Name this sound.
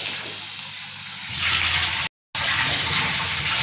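frying oil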